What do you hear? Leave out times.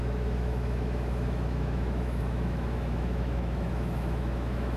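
Steady, unchanging low mechanical drone.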